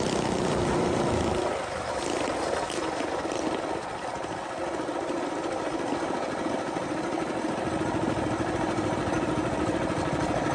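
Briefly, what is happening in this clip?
Coleman BT200X mini bike's small single-cylinder engine running under throttle while riding.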